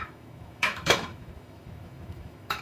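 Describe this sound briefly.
Metal knife and serving spatula knocking and scraping against a baking dish as a baked cauliflower cheese bake is cut and a piece lifted out.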